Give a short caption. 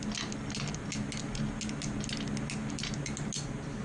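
Irregular light metallic clicking and ticking as the brass terminal nut is twisted off a spark plug by hand, over a steady low hum.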